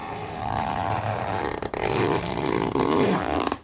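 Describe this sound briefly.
Footsteps crunching through dry leaf litter.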